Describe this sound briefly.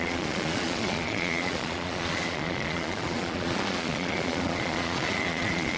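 Steady rush of river water with wind buffeting the microphone, and a faint high tone wavering up and down over and over.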